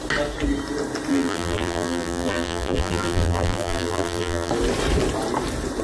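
Wooden spatula stirring chicken pieces in a simmering sauce in an aluminium pan, scraping the metal and knocking sharply against it twice, with the sauce bubbling.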